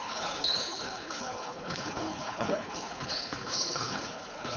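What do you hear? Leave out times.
Indoor gym sound: voices talking over brief high squeaks of sneakers on the hardwood court, with scattered sharp knocks of a basketball bouncing.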